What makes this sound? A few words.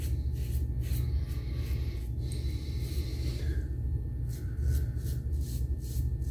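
safety razor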